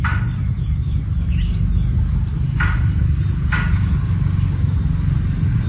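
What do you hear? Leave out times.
Steady low outdoor rumble with three short, sharp animal calls.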